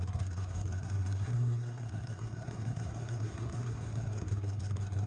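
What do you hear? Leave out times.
Demolition derby car's engine running steadily at idle as the car creeps along, heard from inside the stripped-out cab.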